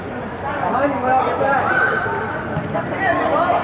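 Overlapping, indistinct voices of spectators and players calling out and chattering.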